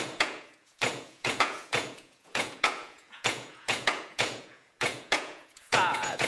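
Fists pounding a beat on a tabletop: quick knocks in short groups of two or three, repeating about once a second. Voices start singing about five and a half seconds in.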